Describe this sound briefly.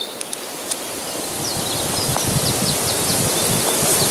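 Woodland birds chirping and trilling, quiet and scattered, over a steady faint high hiss.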